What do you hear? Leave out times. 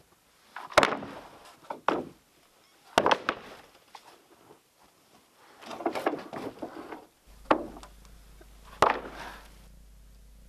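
Sawn wooden boards knocking and clattering as they are lifted and laid down on a stack, with short scraping slides of board on board between the knocks.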